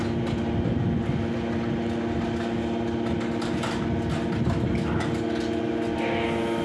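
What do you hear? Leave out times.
Hydraulic power unit of a YD1600A horizontal scrap metal baler running with a steady hum of several sustained tones.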